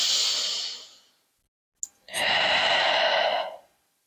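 A woman breathing deeply and audibly: a softer breath lasting about a second at the start, then a longer, louder sighing breath about two and a half seconds in.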